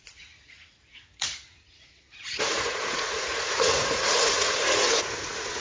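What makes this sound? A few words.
frying food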